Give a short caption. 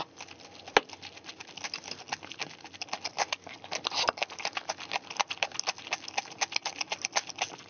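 Close-miked eating sounds of spicy instant ramyeon, sped up to double speed.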